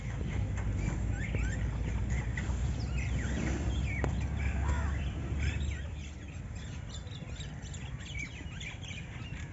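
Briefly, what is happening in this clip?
Birds calling in short, scattered calls.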